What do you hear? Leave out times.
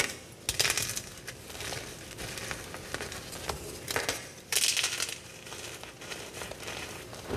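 Hands crushing and crumbling blocks of dyed gym chalk: continuous dry crunching and crackling, broken by irregular sharp snaps as pieces break off.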